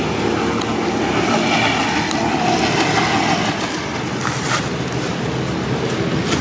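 Steady outdoor background noise like wind or a distant engine, with a few light clicks and crackles.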